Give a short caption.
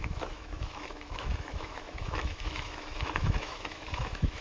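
Mountain bike rolling over a gravel dirt road: tyres crunching.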